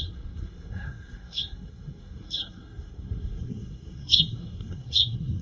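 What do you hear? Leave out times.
House sparrow chirping: about a dozen short single cheeps at irregular intervals, over a low rumble of wind on the microphone.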